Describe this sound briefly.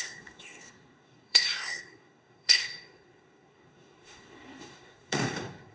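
Metal spoon clinking and scraping against a ceramic bowl and plate while thick peanut sauce is spooned out.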